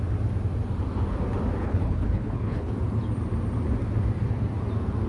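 Steady low rumble of a vehicle engine running at idle, with street traffic noise around it.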